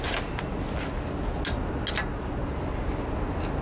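Wrench clicking and clinking on a motorcycle's exhaust flange bolts as they are loosened: a handful of sharp, irregular metal clicks.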